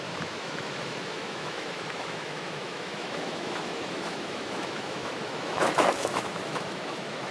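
Steady hiss of distant surf and wind. About five and a half seconds in, a brief burst of crunching as shoes scuff and slide on loose gravel.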